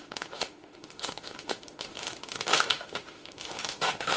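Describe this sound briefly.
Trading-card packaging being opened by hand.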